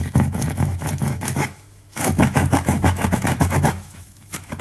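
Woofer voice coil scraping in its magnet gap as the cone is pushed in by hand: a gritty rasp in two strokes of about a second and a half each, with a third starting near the end. The coil has rubbed, overheated and burnt open.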